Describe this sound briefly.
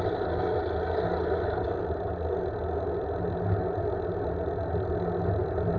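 Steady road and wind rumble picked up by a handlebar-mounted camera on a road bike rolling along a paved street.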